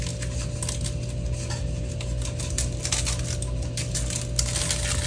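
Seasoned salt shaken from a shaker over a raw turkey: light, irregular pattering ticks as it is shaken, over a steady low hum.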